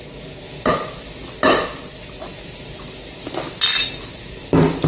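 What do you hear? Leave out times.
Metal serving spoon clinking and knocking against a glass bowl and a ceramic plate while stir-fried long beans are dished out: about seven sharp, irregular clinks.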